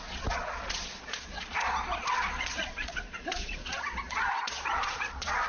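A dog yipping and whimpering in short repeated calls, over sharp clicks or knocks scattered throughout.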